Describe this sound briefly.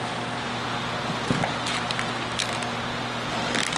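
Scattered light clicks and knocks of small metal parts and a screwdriver being handled and set down on a wooden workbench.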